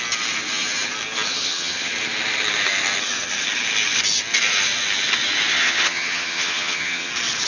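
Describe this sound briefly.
Small battery-powered pet nail grinder whirring steadily as it files a Maltese's claws, with a few short clicks along the way.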